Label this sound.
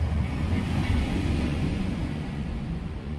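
engine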